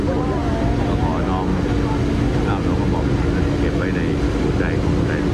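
A loud steady mechanical drone with a constant low hum, engine-like, with voices talking faintly over it.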